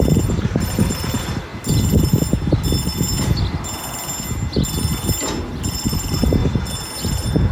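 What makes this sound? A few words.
crossing bell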